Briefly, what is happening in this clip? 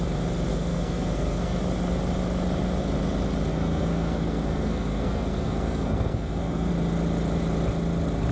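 Boat engine running steadily at speed: a loud, even drone whose pitch holds nearly constant.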